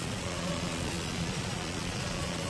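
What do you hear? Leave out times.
Trumpf laser cutting machine cutting 2 mm aluminium sheet: a loud, steady rushing hiss.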